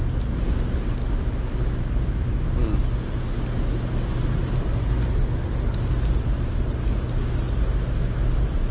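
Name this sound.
dam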